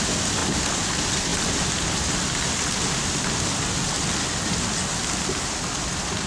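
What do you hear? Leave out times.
Hailstorm.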